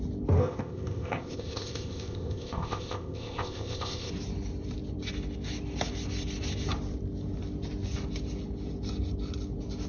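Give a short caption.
Cloth patch rubbing and wiping against a steel pistol frame, with a few sharp knocks as the frame is handled.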